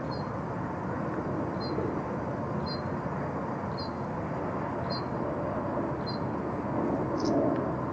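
A small bird's short, high call notes, repeated about once a second, eight times, over a steady low background rumble.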